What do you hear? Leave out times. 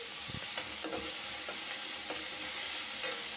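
Chopped masala with green chillies sizzling in hot oil in a kadhai, being fried. A metal ladle scrapes and knocks against the kadhai again and again as it stirs, the pan ringing briefly after some strokes.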